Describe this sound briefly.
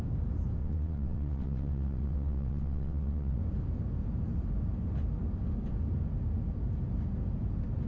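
Steady cabin noise of an Airbus A319 airliner on approach, heard at a window seat: a loud, even low rumble of engines and rushing air.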